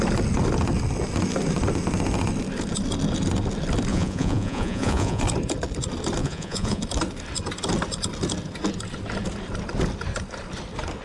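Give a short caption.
Mountain bike ridden over rough cross-country ground: a continuous rumbling of tyres and clattering of frame and chain.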